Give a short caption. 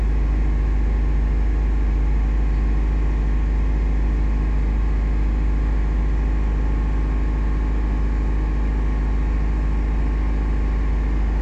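Car engine running steadily, heard from inside the cabin as a deep, even rumble.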